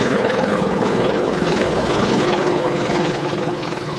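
A loud, steady mechanical running noise with a low hum and a fast flutter, coming straight after a tune on the organ has ended.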